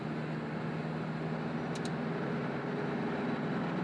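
Steady road and engine noise of a car, heard from inside as it moves in traffic, with a low hum and a light click about two seconds in.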